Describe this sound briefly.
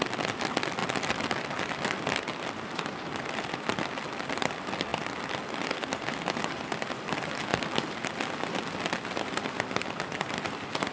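Steady rain, a dense patter of drops falling on an umbrella held overhead and on wet pavement.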